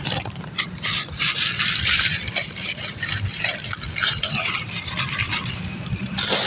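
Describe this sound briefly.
Plastic packaging rustling and crinkling as the parts are handled.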